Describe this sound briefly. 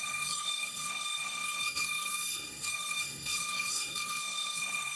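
Air-fed paint spray gun running with a steady high whistle over its hiss. The air cuts out briefly about a dozen times as the trigger is let off between passes.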